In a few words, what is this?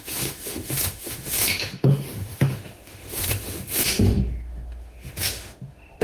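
scissors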